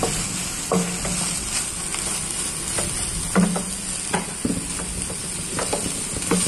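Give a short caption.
Shredded chicken, cabbage, capsicum and onion sizzling in a pan while a wooden spatula stirs and tosses them, with a steady frying hiss and short knocks and scrapes of the spatula against the pan now and then.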